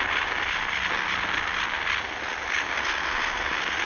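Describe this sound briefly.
Steady rushing noise of a bicycle ride outdoors in winter, with wind buffeting the microphone in low gusts.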